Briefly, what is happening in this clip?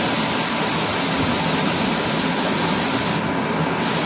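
A steady hiss with no clear single source.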